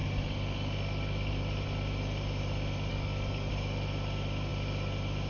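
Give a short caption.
Kubota BX25D compact tractor's three-cylinder diesel engine running at idle, its note shifting a few times.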